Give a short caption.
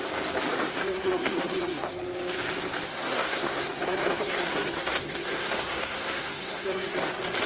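Vacmaster upright vacuum cleaner running over carpet, its motor holding a steady hum while it sucks up scattered small dry debris with a continuous rattling crunch that swells and eases with each push.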